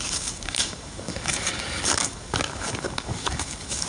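Trading cards being handled: a few light, sharp clicks and snaps of card stock, the sharpest about a second in.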